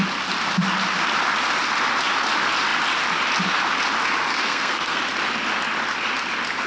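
Audience applauding: dense, steady clapping with a small thump about half a second in, fading out near the end.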